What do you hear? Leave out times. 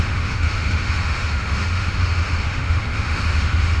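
Motorcycle cruising at a steady speed: an even, low engine drone under a constant rush of wind on the microphone.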